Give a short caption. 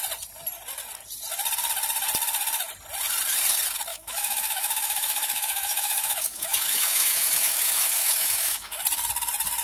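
Axial SCX10.2 RC rock crawler's electric motor and geared drivetrain whining as it crawls over snowy rocks.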